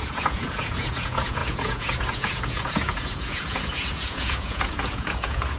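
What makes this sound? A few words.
rubbing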